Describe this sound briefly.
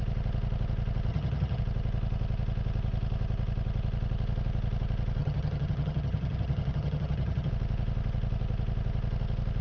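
Ducati Diavel V4's V4 engine running at a steady pitch.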